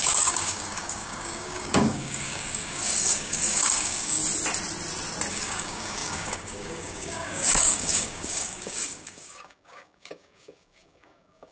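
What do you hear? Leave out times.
Kitchen handling sounds as jaggery is mixed into the rice in a steel pot: a few sharp clinks and knocks against the pot over a low steady hiss.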